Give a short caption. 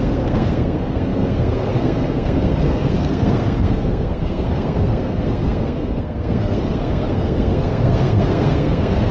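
Wind buffeting a flying drone's onboard microphone: a loud, steady low rush with irregular low thumps as gusts hit.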